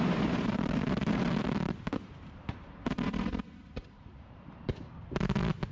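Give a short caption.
Fireworks finale at close range.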